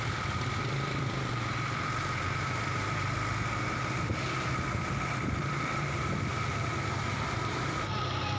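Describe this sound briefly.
Steady road traffic and vehicle engine noise with indistinct voices mixed in.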